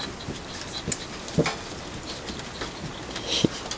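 Toy poodle puppies shuffling about on a quilt: quiet scuffling and light ticks, a few soft knocks, and brief faint high peeps from the puppies.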